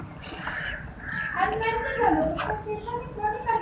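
A faint voice in the background, with pitch that rises and falls and breaks up like talk, beginning about one and a half seconds in, preceded by a short rustle about half a second in.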